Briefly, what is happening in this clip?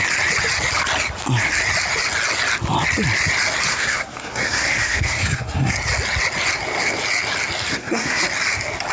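Spinning reel being cranked in repeated spells of winding, reeling a fish hooked on a micro jig up to the boat.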